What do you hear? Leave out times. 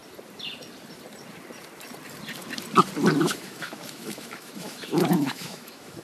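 Two West Highland white terriers playing.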